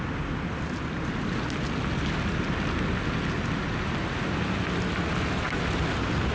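Steady hiss of rain, with a few sharp raindrop ticks in the second half. Near the end, a vehicle's tyres on the wet road add to the hiss.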